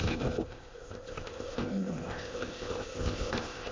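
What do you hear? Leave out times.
Mountain bike riding down rocky singletrack: tyres crunching and bumping over rock, with knocks and rattles from the bike.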